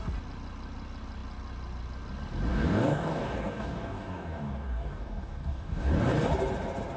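Audi RS3's turbocharged 2.5-litre five-cylinder engine, breathing through a newly fitted Eventuri carbon intake, running at idle and revved twice: about three seconds in and again about six seconds in, rising and falling in pitch each time.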